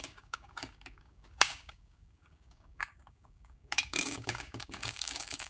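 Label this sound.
plastic wrap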